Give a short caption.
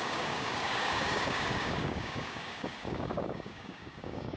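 Freight train locomotive horn sounded as a greeting.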